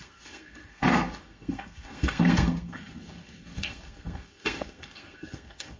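Footsteps and handling noise of someone walking outdoors, with a loud knock about half a second in and another sharp knock with a brief low tone about a second later.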